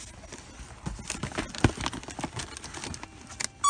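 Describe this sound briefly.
Hands handling plush toys and rubbing and tapping on a cardboard shoebox: rustling with scattered small knocks and clicks.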